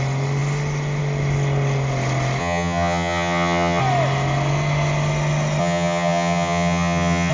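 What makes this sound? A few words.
tractor engine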